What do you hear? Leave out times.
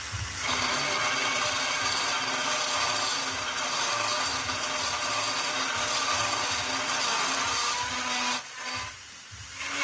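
A CNC mill's high-speed spindle is running and a 6 mm two-flute carbide end mill is cutting an aluminium plate.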